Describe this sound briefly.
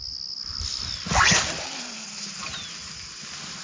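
Cast with a spinning rod.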